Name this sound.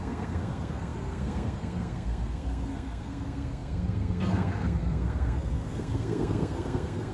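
fountain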